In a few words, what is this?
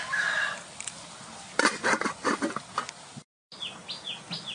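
rooster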